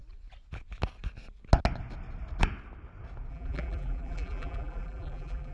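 A run of sharp knocks and rattles close to the microphone, as a woolly monkey at the chain-link fence handles the camera and wire, loudest in the first three seconds. After that comes a steadier background hiss with a few faint clicks.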